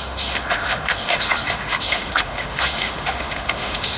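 Giant panda chewing a bamboo shoot: a string of irregular crisp crunches and snaps, several a second.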